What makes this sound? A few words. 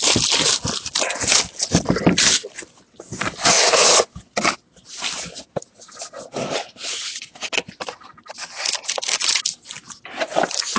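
card pack wrapper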